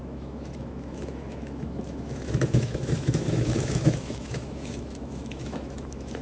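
Hands rustling and crinkling among the metal springs and plastic bubble-wrap backing on the underside of a couch while tying string around the springs. Faint small clicks run throughout, with a louder stretch of crinkling and knocks from about two and a half to four and a half seconds in.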